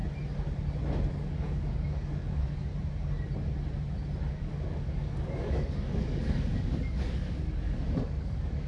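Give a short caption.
GO Transit bilevel passenger train running between stations, heard from inside a coach: a steady low rumble and hum, with scattered clicks of the wheels over the rails.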